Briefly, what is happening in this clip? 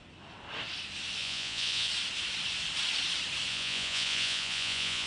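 Steam locomotive Norfolk & Western 611 (a J-class 4-8-4) venting steam.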